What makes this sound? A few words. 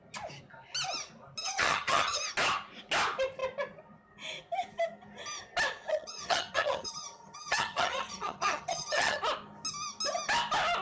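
squeaky toy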